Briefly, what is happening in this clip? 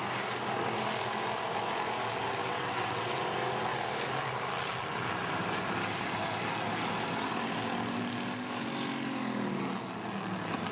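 A pack of hobby-class stock cars racing on a paved oval, many engines running together in a dense, steady drone, with their pitch rising and falling as the cars pass through the turns.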